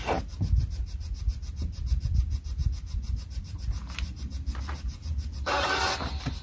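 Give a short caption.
Low rumbling and rubbing noise.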